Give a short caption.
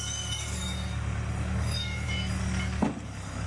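Case Construction King backhoe loader's diesel engine running steadily under hydraulic load as its bucket tears into a garage's timber roof, with wood cracking and splintering.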